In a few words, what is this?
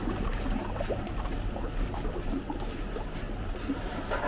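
mixer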